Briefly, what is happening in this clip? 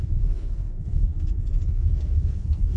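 Wind buffeting the microphone: a heavy, uneven low rumble.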